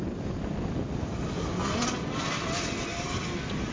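Maserati MC12's V12 engine revving as the car spins a doughnut, its rear tyres spinning and smoking, with a louder, rising burst about two seconds in. Heavy wind rumble on the microphone runs underneath.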